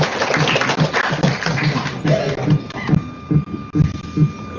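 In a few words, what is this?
applause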